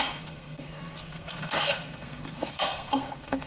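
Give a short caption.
Metal spoon scraping and clinking against white serving plates while pushing chopped herbs across them.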